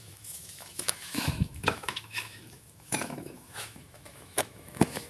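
A Persian cat eating canned sardine wet food from a stainless steel bowl: irregular clinks and knocks against the metal bowl as it eats, a few louder ones near the middle and near the end.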